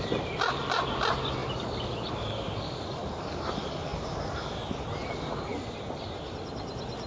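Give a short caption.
Common raven calling in quick runs of short croaks.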